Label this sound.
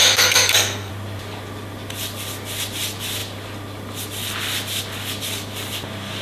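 utensil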